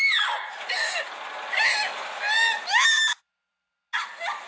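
A woman screaming in pain as her hand is caught in a bread slicing machine: several rising-and-falling cries that cut off suddenly about three seconds in. After a short silence, a briefer burst of sound comes near the end.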